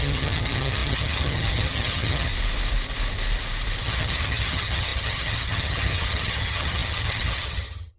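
BMW R1200 GS motorcycle riding at motorway speed: steady wind rush with engine and road noise, cutting off abruptly about seven and a half seconds in.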